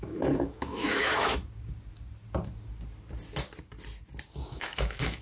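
Hands rubbing and scraping the plastic shrink wrap on a cardboard box as it is worked loose. There is a longer rasping scrape about half a second in, followed by scattered small taps and crinkles.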